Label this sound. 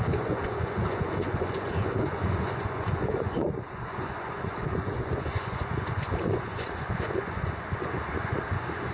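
vehicle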